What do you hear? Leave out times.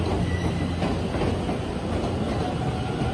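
JR East E257 series 2000-subseries electric train rolling slowly past, its wheels clicking over the rail joints in a steady clickety-clack.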